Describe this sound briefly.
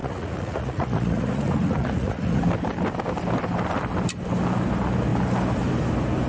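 Jeep engine running and revving under load as it crawls over rocks.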